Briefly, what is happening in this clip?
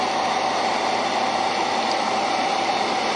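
John Deere 6910 tractor's six-cylinder diesel engine running steadily under field load.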